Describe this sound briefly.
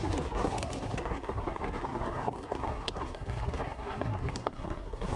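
A fat bike's 4.8-inch Maxxis Colossus tyres rolling over rocky gravel singletrack: a steady, dense rumble with scattered clicks and rattles from the bike, and wind buffeting the microphone.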